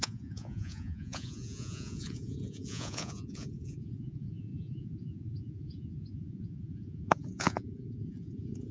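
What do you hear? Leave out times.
Crunching, scraping and clacking of coral rubble and beach stones as they are walked over and handled, with scattered sharp stone-on-stone clicks.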